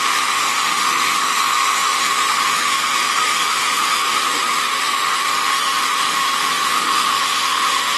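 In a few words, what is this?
antenna rotator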